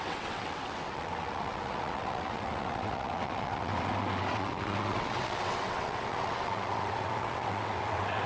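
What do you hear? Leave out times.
Diesel passenger train running past on the seafront line: a steady low engine hum with wheel-and-rail rush.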